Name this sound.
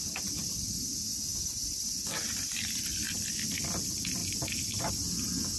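masking tape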